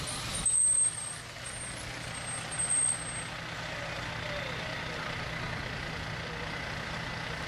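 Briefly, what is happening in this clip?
Diesel engines of fire trucks running as they roll slowly past, a steady low drone.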